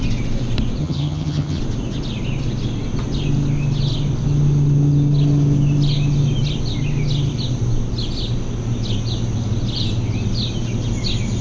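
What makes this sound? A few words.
bird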